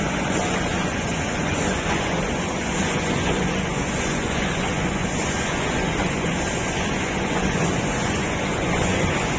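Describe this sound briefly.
ZFM-1080KC automatic film laminating machine running: a steady, even mechanical noise.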